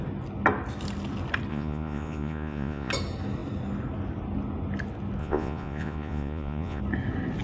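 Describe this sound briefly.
Mealtime sounds: scattered clicks and taps of dishes and chewing.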